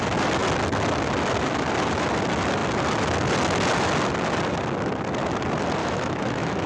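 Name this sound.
wind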